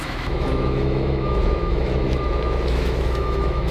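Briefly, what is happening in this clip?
Snow-grooming machine working the ski slope: its engine runs steadily while a reversing alarm beeps over and over at an even pace.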